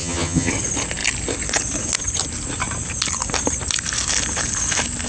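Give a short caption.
Close-up eating sounds: a man picking food off the plate and biting and chewing a mouthful of fresh raw greens. The crunches and mouth clicks come sharp and irregular.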